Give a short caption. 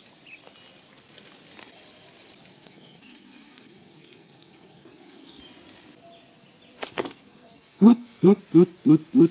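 Greater coucal's deep hooting call.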